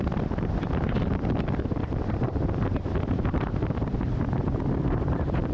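Bass boat under way at speed: a steady outboard motor drone and water rushing along the hull, under loud wind buffeting on the microphone.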